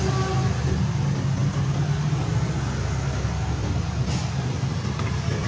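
Road traffic: motorcycles and cars passing close by on a city street, with a steady low drone of engines underneath.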